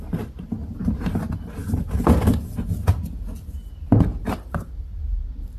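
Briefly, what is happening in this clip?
Twisted rope being handled and tied into knots: irregular rustling and scraping as the rope is pulled through loops and cinched, with scattered light clicks and knocks.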